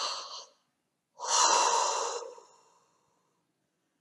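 A person's deep breath, heard as two loud pitchless breaths: a short one at the start, then a longer, louder breath out about one and a half seconds in, blown over an open glass jar.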